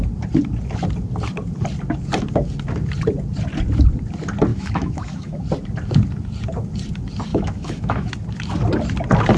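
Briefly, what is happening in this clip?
Sounds of a small boat afloat: a steady low rumble with many short, irregular knocks and clicks, such as water slapping the hull and gear shifting aboard.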